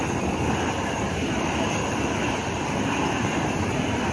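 Two handheld butane blow torches burning steadily with a continuous rushing noise as they sear skewered seafood on a griddle.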